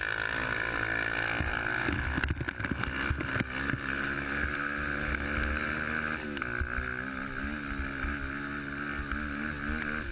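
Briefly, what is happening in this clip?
Youth race quad's engine revving hard, its pitch rising and falling over and over with the throttle, with knocks and rattles from the ride over rough ground.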